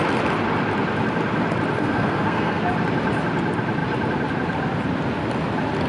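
Steady city street noise of distant traffic, with a faint high whine that fades out about four and a half seconds in.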